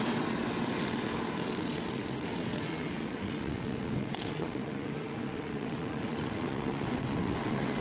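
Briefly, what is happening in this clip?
Racing kart engines running flat out on track, a steady buzzing drone mixed with wind noise.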